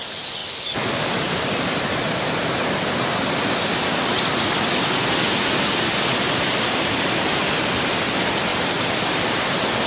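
Steady rush of a fast-flowing river, cutting in abruptly about half a second in after a quieter outdoor ambience.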